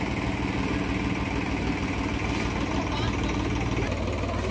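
Tractor engine idling steadily with an even, unchanging hum, its tipping trailer raised after dumping its load.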